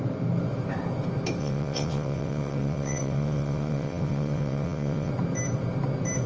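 Induction cooktop heating a saucepan of stew, giving a steady electrical hum with its cooling fan, and a couple of faint clicks about one and a half seconds in.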